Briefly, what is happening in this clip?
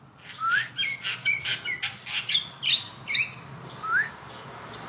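Caged songbird singing in short bursts of quick, rising chirps with pauses between phrases; its voice is hoarse, which the owner puts down to the early morning.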